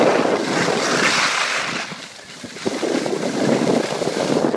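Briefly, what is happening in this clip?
Wind rushing over the microphone while skiing downhill, mixed with the hiss and scrape of skis sliding on packed snow.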